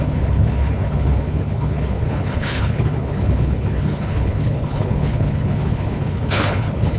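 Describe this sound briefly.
Commercial front-loading washing machine on its final spin: a steady low drone and rumble from the spinning drum and motor.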